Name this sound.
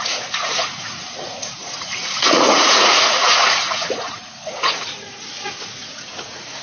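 water splash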